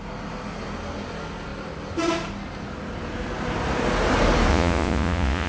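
Street traffic: a short vehicle horn toot about two seconds in, then a motor vehicle passing close by, swelling to its loudest around four to five seconds, over a steady low hum.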